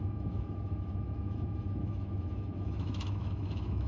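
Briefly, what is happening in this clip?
Cab noise of a French high-speed electric train running at speed: a steady heavy rumble with an electric whine whose pitch creeps slowly upward as it gathers speed.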